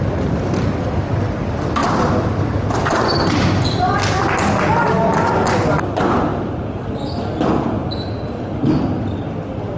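Squash ball being hit with rackets and against the court walls: a string of sharp, irregular impacts, busiest in the middle stretch.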